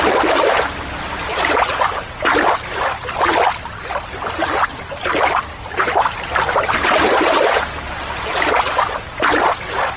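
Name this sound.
water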